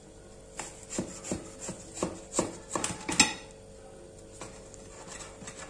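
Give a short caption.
A knife cutting through a baked apple cake.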